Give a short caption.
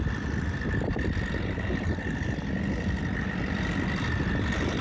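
Motor vehicle engine running steadily under a continuous high whine.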